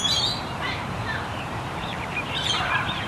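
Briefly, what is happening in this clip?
Lakeside bird chorus: black swans and other waterbirds calling, with smaller birds chirping in quick runs of notes, over a steady low rumble of distant traffic.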